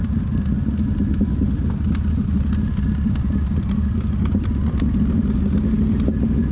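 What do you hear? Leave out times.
Quad ATV engine running continuously while riding a forest trail.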